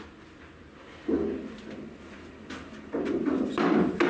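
Pool balls knocking and rolling inside the pool table's wooden ball-return, in two low muffled runs, with a sharp clack of ball on ball near the end.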